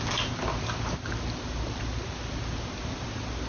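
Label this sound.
plastic bag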